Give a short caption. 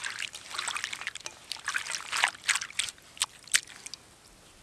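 A large kitchen knife chops through potato on a wooden log board: four sharp knocks with a faint ringing after them, and one more a little later.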